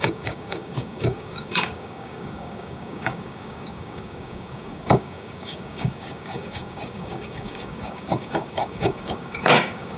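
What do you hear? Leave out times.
Screwdriver turning a screw out of a rusty cast-iron vise jaw: light scraping and small clicks.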